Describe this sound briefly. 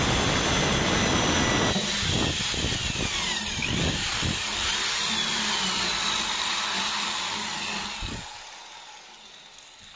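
Electric hand drill boring a 10 mm hole through a wooden door for the latch handle's spindle, with the motor whining over the bit's cutting noise.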